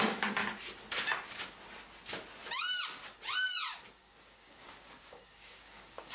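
Two loud, high squeaks about a second apart, each rising and then falling in pitch, after a run of light knocks and rustling.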